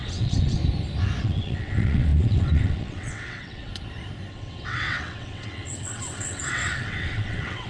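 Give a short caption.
Crows cawing again and again in short harsh calls, with small birds giving thin high chirps. A few low rumbles come through.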